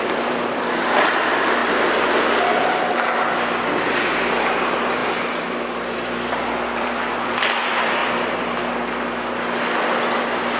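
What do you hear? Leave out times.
Ice hockey rink sounds: a steady hiss of skates on the ice over a constant low hum, with a few sharp clacks of sticks and puck.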